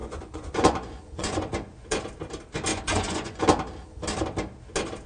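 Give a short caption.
Phillips screwdriver turning out the metal screw that holds an oven broil element's bracket to the oven ceiling.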